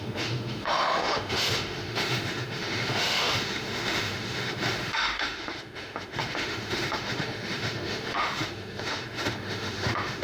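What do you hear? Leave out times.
Table knife and plate clinking and knocking, with paper napkin rustling, as slices of fried egg-dipped bread are handled and blotted on a plate; the knocks come irregularly.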